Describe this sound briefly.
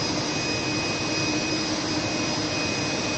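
Steady machinery noise of a water bottling line: an even hiss with a low hum and a high whine held steady through it.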